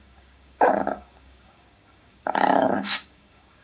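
Small dog barking twice at a toy's reflection in a mirror: a short bark about a second in, then a longer one ending in a sharp click.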